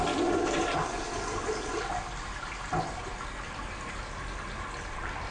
Sound effects > Objects / House appliances
Toilet Flush
bathroom, house, toilet, indoor, flushing, flush